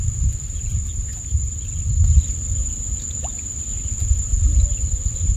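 Wind buffeting the microphone as an uneven low rumble, over a steady high-pitched insect drone from the marsh.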